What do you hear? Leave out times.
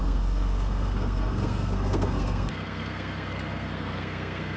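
Tor-M2 tracked air-defence vehicle's engine running as it moves over mud, a steady low rumble with a steady hum.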